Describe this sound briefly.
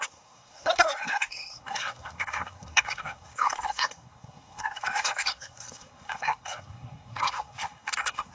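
Fast-forwarded soundtrack: voices sped up into quiet, high-pitched, chattering gabble that comes in short bursts with small gaps.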